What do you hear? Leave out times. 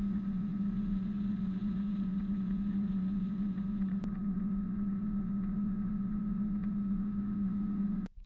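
Motorboat engine running at a steady speed as the boat moves fast.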